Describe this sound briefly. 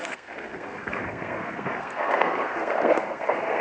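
Downhill mountain bike rolling fast down a dry dirt trail: tyres rushing over loose dirt and leaf litter with scattered clicks and rattles from the bike, and wind on the helmet camera's microphone.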